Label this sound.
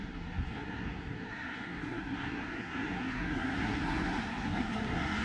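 vehicle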